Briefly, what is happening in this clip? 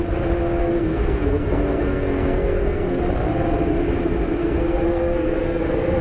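BMW S1000RR inline-four engine running at a steady riding pace, heard from a camera mounted on the bike. Its pitch eases up and down a little with the throttle, over constant wind noise.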